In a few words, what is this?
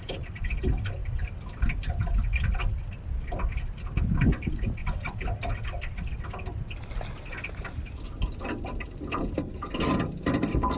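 wind noise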